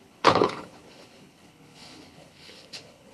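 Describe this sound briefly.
A plastic spatula is dropped into a plastic mixing bowl.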